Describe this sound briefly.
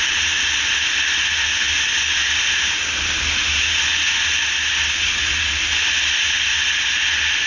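Steady wind rush buffeting the microphone, over the engine and road noise of a motorcycle cruising at highway speed, around 80 mph.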